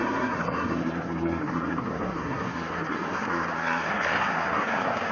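Single-turbine tour helicopter running steadily: a constant turbine and rotor drone with an even hum underneath.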